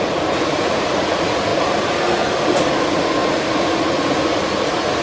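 Steady cabin hum inside a New Flyer XD60 articulated diesel city bus: the bus's engine and air conditioning running, with faint steady tones over an even rush of noise.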